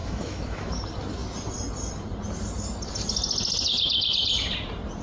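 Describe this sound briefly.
Wild birds chirping and calling.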